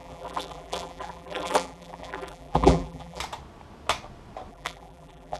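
Irregular clicks and knocks of bench gear being handled: a multimeter's rotary dial and test-lead plugs clicking, with one heavier thump about two and a half seconds in as something is set down on the bench.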